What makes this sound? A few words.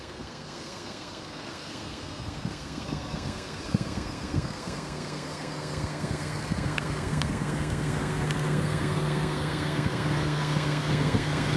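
engine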